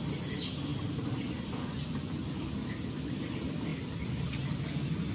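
Steady low rumbling background noise with a faint high steady tone over it, and no clear single event.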